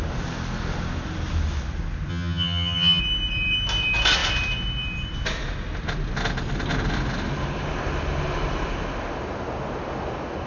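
Elevator running inside a bridge pylon: a steady low rumble heard from inside the cabin. A high steady tone sounds for about three seconds partway through, and several sharp clanks come in the middle.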